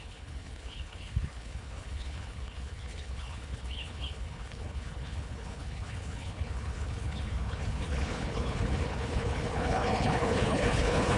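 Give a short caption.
An Indian Railways electric locomotive approaches and passes at speed.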